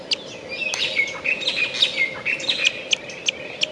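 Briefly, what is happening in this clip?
Several downy eagle chicks calling from the nest: rapid, repeated high-pitched chirps and cheeps that come in clusters, over a faint steady hum.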